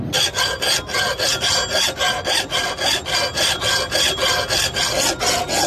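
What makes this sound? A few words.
file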